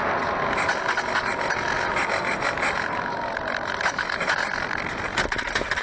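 Onboard-camera sound of a Bixler 2 foam RC glider in flight: its electric pusher motor and propeller whine under loud wind rush and rattling vibration of the airframe. Dense crackling clicks build up near the end as the plane comes in low over the snow.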